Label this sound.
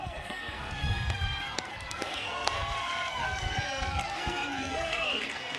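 crowd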